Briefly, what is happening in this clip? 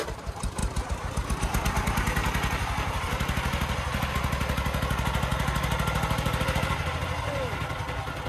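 Single-cylinder diesel engine of a loaded công nông three-wheeled dump truck chugging.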